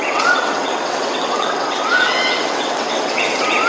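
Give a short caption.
Birds calling from a roosting flock.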